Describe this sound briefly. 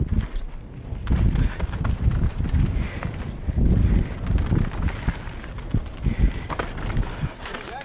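Mountain bike ridden fast down a dirt singletrack, picked up by a helmet-mounted camera: tyre rumble over the dirt in uneven surges, with frequent knocks and rattles from the bike over bumps.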